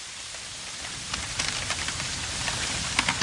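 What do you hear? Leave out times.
Sizzling and crackling of cooking going up in smoke.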